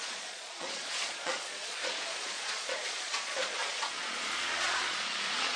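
Butcher's knife working through raw pork on a wooden block: a run of short knocks and scrapes, two or three a second, over the steady hiss of a busy market.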